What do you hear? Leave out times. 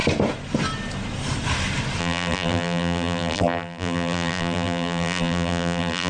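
A large cleaver-style knife cuts through watermelon and knocks down onto a wooden cutting board in sharp knocks.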